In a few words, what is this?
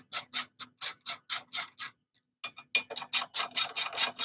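ratchet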